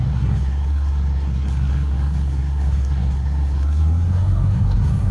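Motor vehicle running with a loud, steady low rumble whose pitch shifts downward about three and a half seconds in.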